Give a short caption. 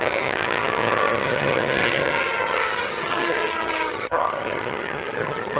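600cc racing motorcycles passing through a corner, several engine notes overlapping, climbing and falling in pitch as the riders work through the gears.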